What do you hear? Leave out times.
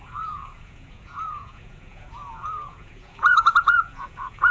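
Zebra dove (perkutut) cooing: repeated phrases of quick, short coo notes, some phrases much louder than the softer, evenly spaced runs of notes between them.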